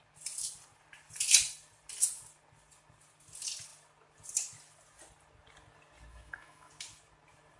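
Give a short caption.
Blended spice paste spitting and popping in a hot metal wok.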